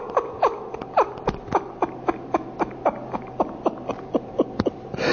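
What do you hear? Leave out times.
A man laughing helplessly.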